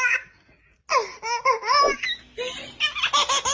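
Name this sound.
baby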